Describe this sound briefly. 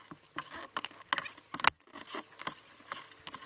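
Water lapping and splashing against a kayak's hull at the waterline, a dense irregular patter of small ticks and drips.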